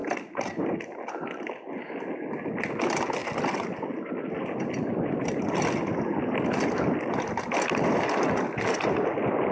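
Mountain bike riding fast over a dry, rough dirt trail: steady tyre noise on loose soil with rattling and knocks from bumps, the loudest knock about seven and a half seconds in.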